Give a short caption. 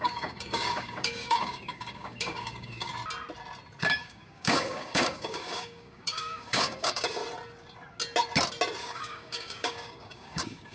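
An aluminium cooking pot and a metal ladle clinking, knocking and scraping on a charcoal stove, in a string of sharp, irregular clinks.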